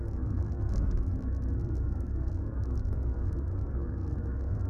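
Car driving along a road, heard from inside the cabin: steady low engine and tyre rumble.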